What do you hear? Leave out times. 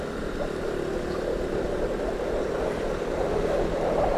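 Honda Vario 125 scooter's single-cylinder engine running steadily while riding, mixed with wind and road noise on the microphone.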